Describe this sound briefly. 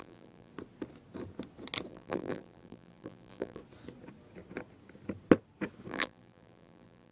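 Small plastic Lego pieces being handled and pressed together: scattered light clicks and brief scrapes.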